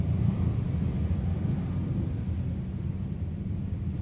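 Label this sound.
motor vehicle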